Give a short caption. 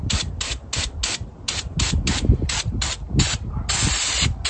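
Aerosol can of brake cleaner spraying onto a manual-transmission shift lever to strip off old blackened transmission fluid.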